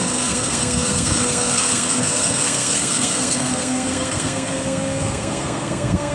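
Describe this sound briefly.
Claas Jaguar 950 forage harvester chopping maize, its engine and cutterhead running steadily with a high whine over dense machine noise.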